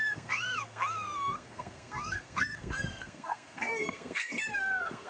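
Three-week-old Siberian Husky puppies whimpering and yipping in a quick run of short, high cries. Near the end come a few longer cries that fall in pitch, howl-like.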